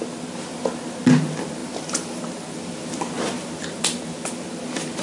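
Several short, sharp slaps and taps of hands moving in sign language. The loudest comes about one and a half seconds in and another just before the end, with a few fainter taps between, over a faint steady hum.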